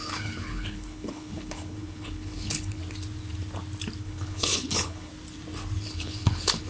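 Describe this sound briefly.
Close-up mouth sounds of a person chewing a mouthful of tandoori chicken: irregular wet smacks and clicks, with a few louder ones scattered through. A steady faint hum runs underneath.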